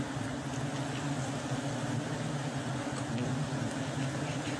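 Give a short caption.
A swarm of honeybees buzzing around an exposed wild honeycomb: a steady, even drone.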